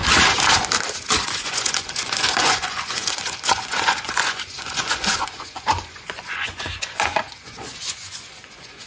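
Paperboard phone-box packaging being slid apart and handled with gloved hands: scraping and rustling of card, with a few sharp clicks of card on card. It dies down near the end.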